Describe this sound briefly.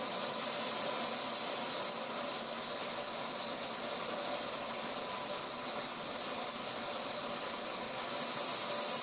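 GCC LaserPro Spirit GX CO2 laser engraver running as it engraves line work into a wooden plate: a steady hiss with a constant high whine.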